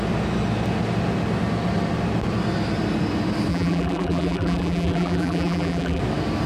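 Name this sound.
machine hum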